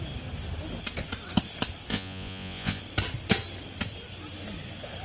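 About a dozen irregular, sharp clicks and light clinks of small hard objects, coming in loose clusters.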